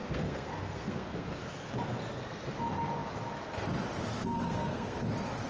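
RC off-road buggy driving on a carpet track: a steady rumble of tyres and drivetrain with short knocks. A thin high whine comes in briefly twice, about two and a half and four seconds in.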